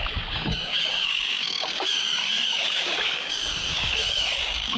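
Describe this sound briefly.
A steady, dense chorus of high-pitched chirping calls, with a few soft water drips and splashes from the canoe paddling.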